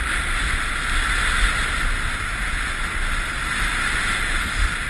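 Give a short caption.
Steady hiss and rumble of a snowboard sliding and carving over groomed, packed snow, mixed with wind.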